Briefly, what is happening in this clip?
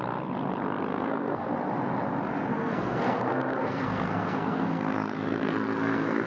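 A pack of KTM 690 Duke single-cylinder race bikes running together, several engines heard at once, their pitch rising and falling as the riders shift gears, brake and accelerate.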